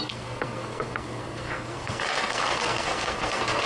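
A few light clicks, then, about halfway through, a newspaper rustling and crackling as it is opened out.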